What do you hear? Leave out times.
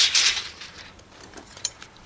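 Steel tape measure being drawn out for a measurement.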